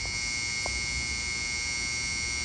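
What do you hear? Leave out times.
Ballast of a cheap 175-watt mercury vapor bucket light humming steadily, with a high-pitched whine over a low mains hum. The ballast is annoyingly noisy.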